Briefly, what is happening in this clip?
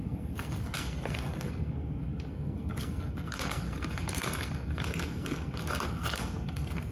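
Plastic bag of shredded cheese crinkling as it is squeezed and shaken out over a baking dish.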